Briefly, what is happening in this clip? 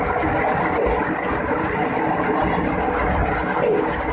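Rubber eraser rubbing back and forth on paper, erasing pencil lines.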